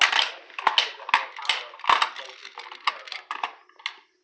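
Small die-cast toy fire trucks clacking and knocking against each other and a hard tiled floor as a child handles them: a dozen or so sharp, irregular clicks and knocks, the loudest about two seconds in.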